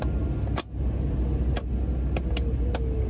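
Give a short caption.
Airbus A321 cabin noise from a window seat while descending on approach: a steady deep rumble of engines and airflow.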